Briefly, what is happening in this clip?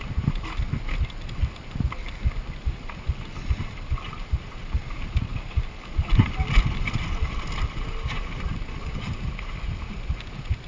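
Mountain bike riding over a rooty, rocky dirt trail: tyres rumbling on the ground, with the bike and camera rattling through a steady run of small jolts.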